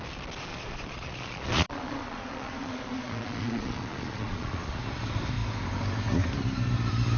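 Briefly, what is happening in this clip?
Wind rush and engine noise from a moving motorcycle.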